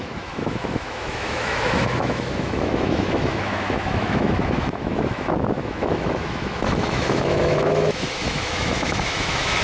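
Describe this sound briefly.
Tractor-trailer dump trucks and other road traffic driving past: a steady diesel engine drone mixed with tyre noise.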